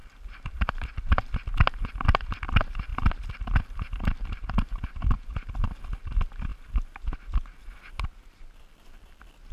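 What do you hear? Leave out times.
A chocolate Labrador running through woodland with a GoPro strapped to it.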